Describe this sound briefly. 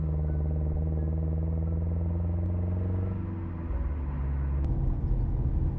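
Car engine running as the car drives, a steady note that shifts pitch a couple of times, fading in from silence.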